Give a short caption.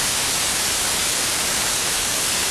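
Loud, steady static hiss like white noise, brightest in the high treble, with no change in pitch or level.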